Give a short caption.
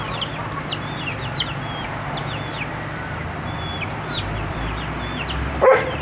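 Chickens clucking: six short, loud single clucks spread across the stretch, over a constant scatter of quick high chirps from small birds.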